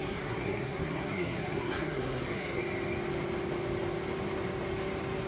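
Steady hum of an electric train: one constant mid-pitched tone over a low, even rumble.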